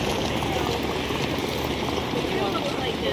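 Steady outdoor background noise at a harness racetrack, with faint, indistinct voices in it.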